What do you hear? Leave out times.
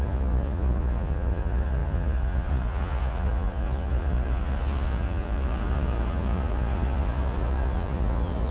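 Steady low rumble of a car driving: engine and tyre noise at an even level.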